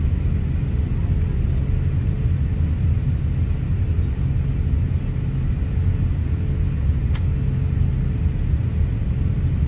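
Steady low rumble of airliner cabin noise aboard an Airbus A350-900 on the ground before takeoff, with a faint steady hum above it and a small click about six and a half seconds in.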